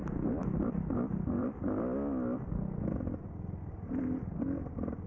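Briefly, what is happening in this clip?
Dirt bike engine heard close up from the rider's helmet, revving up and down again and again as the bike is ridden over a rough forest trail. Short clattering knocks from the bumps come through over it.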